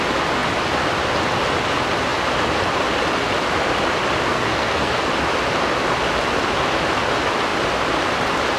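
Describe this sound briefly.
Heavy rain falling in a steady, unbroken downpour during a severe thunderstorm, with no thunderclaps.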